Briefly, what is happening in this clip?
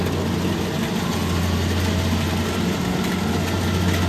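Kubota DC-70 rice combine harvester running steadily, its diesel engine and machinery giving a continuous low drone.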